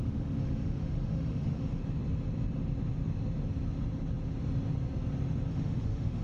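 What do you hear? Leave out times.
Rába Steiger articulated tractor's diesel engine running steadily under load while pulling a plough.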